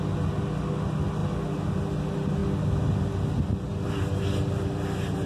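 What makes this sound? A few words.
cloth wiping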